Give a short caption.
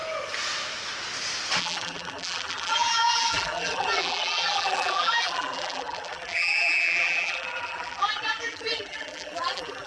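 Ice hockey game sounds in an echoing rink.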